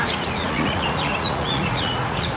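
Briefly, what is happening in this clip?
A large flock of water birds calling: many short, overlapping calls over a low, steady honking chatter.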